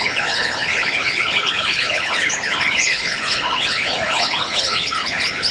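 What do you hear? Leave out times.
White-rumped shamas (murai batu) singing, several at once: a dense, unbroken stream of quick whistles, chirps and harsher squawky notes overlapping each other.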